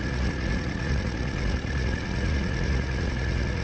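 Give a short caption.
Motorcycle engine idling steadily, a low, even engine note.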